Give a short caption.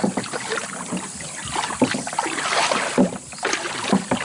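Paddle strokes in water around an outrigger canoe.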